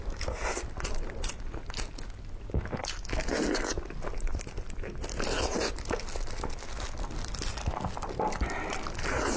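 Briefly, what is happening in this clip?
Close-miked eating sounds: plastic gloves crinkling as hands tear apart braised pork knuckle and lettuce, with crunching bites and chewing. Sharp clicks run throughout.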